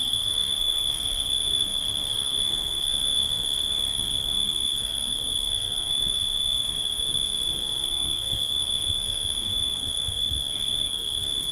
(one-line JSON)
{"title": "Hato Corozal, Casanare, Colombia - Grillos", "date": "2013-06-02 09:06:00", "description": "GRillos en una REserva NAtural", "latitude": "6.03", "longitude": "-71.94", "altitude": "576", "timezone": "America/Bogota"}